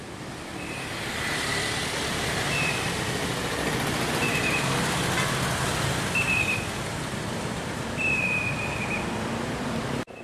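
Street traffic with motor scooters riding past close by, their small engines running over a steady traffic hum. A short high note repeats about every two seconds. The sound drops suddenly near the end.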